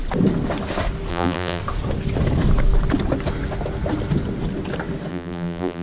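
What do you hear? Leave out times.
Wind buffeting the microphone on a small boat on open water, with scattered knocks and clicks and a faint steady hum.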